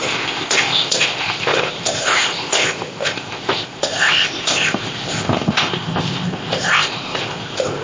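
Metal ladle scraping and clinking against a steel kadai in irregular strokes as green peas are stirred into a thick masala. The sound is faint.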